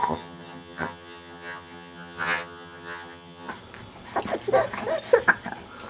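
Infants making short coos and squeaks about halfway through, with breathy snuffles and scattered small clicks and rustles around them.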